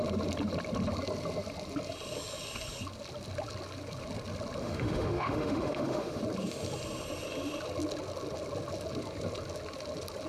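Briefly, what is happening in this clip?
A scuba diver breathing through a regulator underwater.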